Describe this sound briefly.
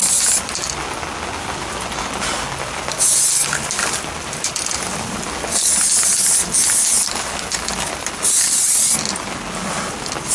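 Aerosol spray-paint can hissing in a series of bursts as paint goes onto a steel helmet.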